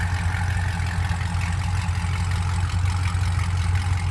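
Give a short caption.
2010 Camaro SS's 6.2-litre V8 idling steadily through long-tube headers and a Borla ATAK cat-back exhaust, a deep, even idle.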